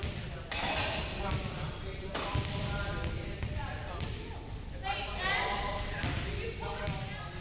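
Several voices chattering and echoing in a large gym, with scattered sharp thuds of a volleyball bouncing on the wooden court floor.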